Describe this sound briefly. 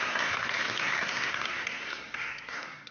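Audience applauding.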